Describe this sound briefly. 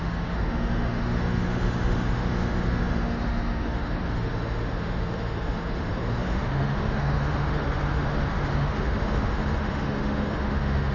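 RC model Tiger Moth's motor and propeller running in flight, heard close up from a camera on board the plane over a steady rush of air noise.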